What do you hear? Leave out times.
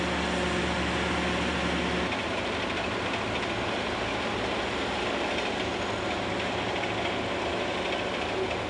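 Diesel engines of heavy road-building machines, a Caterpillar motor grader and compaction rollers, running steadily under work. The engine sound changes abruptly several times.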